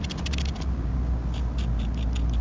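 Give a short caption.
Pen nib scratching across paper in quick repeated hatching strokes, with a few sharp taps of the pen.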